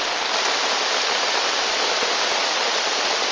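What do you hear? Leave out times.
Muddy floodwater rushing in a steady, loud torrent, pouring over a concrete ledge and streaming down the street in heavy rain.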